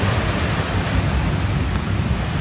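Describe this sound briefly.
Small waves breaking and washing up a sandy shore, with wind buffeting the microphone as a steady low rumble.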